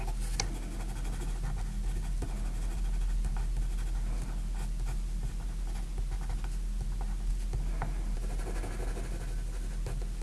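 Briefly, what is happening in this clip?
Faber-Castell Art Grip Aquarelle watercolour pencil scratching across drawing paper in many short shading strokes, over a steady low hum.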